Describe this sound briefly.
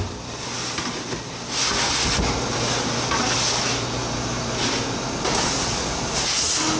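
Kitchen work clatter: scattered knocks and clinks and short hissing bursts over a steady low hum.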